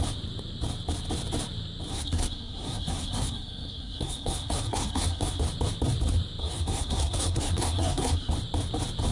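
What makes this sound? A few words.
rubbing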